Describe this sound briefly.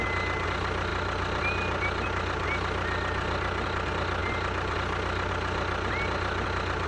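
Small engine of a home-built miniature construction machine running steadily at an even speed, with a few short high chirps over it.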